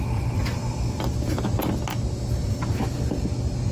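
Light scattered clicks and taps of small carburetor parts being handled by hand, over a steady low hum.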